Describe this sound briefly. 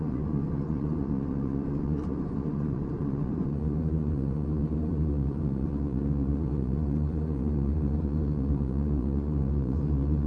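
Steady low rumble of an Airbus A320 in flight, engine and airflow noise heard inside the cabin.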